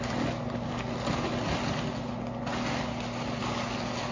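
Sandwich wrapper paper crinkling and rustling as a sub is folded up by hand, over a steady low mechanical hum.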